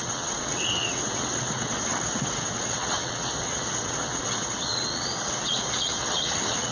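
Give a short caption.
A steady, high-pitched insect drone.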